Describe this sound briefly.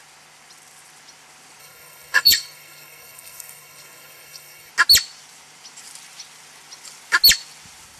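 Young marmot calling.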